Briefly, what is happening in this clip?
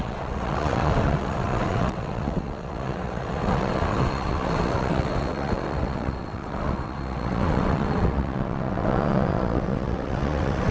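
Boeing 737-800's CFM56 jet engines running as the airliner moves onto and along the runway.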